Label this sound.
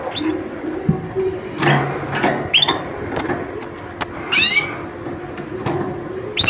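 animal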